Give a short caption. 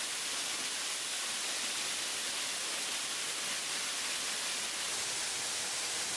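Waterfall rushing: a loud, steady hiss of falling water.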